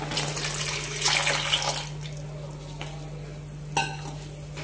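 Milk poured into a pan of just-cooked macaroni and its hot cooking water: a faint pouring and splashing for about two seconds, then quieter, with a light click about four seconds in.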